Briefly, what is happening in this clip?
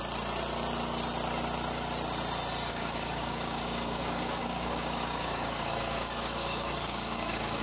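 Timber North portable bandsaw mill's engine running steadily as the band blade cuts boards from a squared log.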